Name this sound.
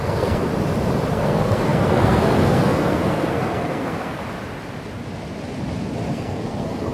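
ocean waves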